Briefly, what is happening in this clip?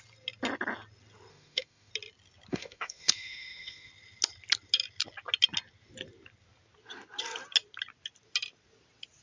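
Someone drinking soda through a metal straw: faint sipping and swallowing mouth sounds with many small scattered clicks.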